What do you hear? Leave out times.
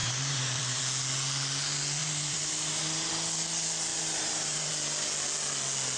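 Super farm pulling tractor's turbocharged diesel engine at full throttle, dragging a weight-transfer sled.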